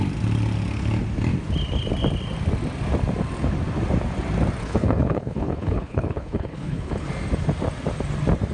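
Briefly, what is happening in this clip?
Riding on a moving motorcycle taxi: wind buffets the microphone with loud, rapid flutter, over the hum of the motorcycle's engine and the surrounding road traffic. A few short high beeps sound now and then.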